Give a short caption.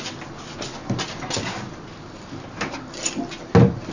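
Kitchen handling sounds: a wooden cupboard door is opened and things inside are taken out. Scattered light knocks and clinks run throughout.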